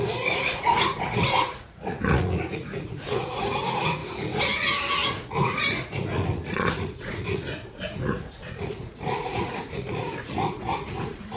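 Domestic pigs in a pen grunting and snuffling irregularly, with a couple of louder, sharper sounds about two and a half and six and a half seconds in.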